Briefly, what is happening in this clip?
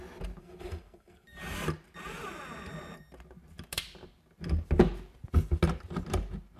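Cordless drill-driver running in two short bursts, driving screws through a concealed hinge's mounting plate into a wooden cabinet face frame. Between the bursts come a series of sharp knocks and clicks from the door, hinge and drill being handled.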